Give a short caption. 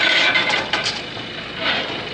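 Irregular knocks, clatter and scraping against a pickup truck's wooden cargo bed as a cow is pushed up into it.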